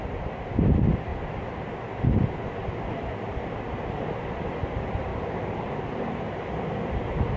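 Handling noise from plastic weaving wire and a half-woven plastic-wire basket being worked by hand. Three soft low thumps come about a second and a half apart, near the start, over a steady background rumble.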